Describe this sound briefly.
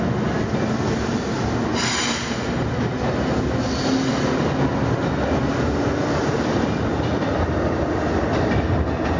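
Amtrak passenger train rolling past at close range: steady rumble of steel wheels on rail, with brief high wheel squeals a few times.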